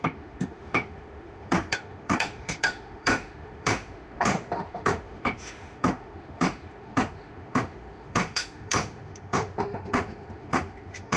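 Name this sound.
hammer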